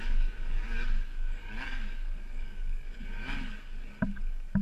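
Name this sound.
dirt bike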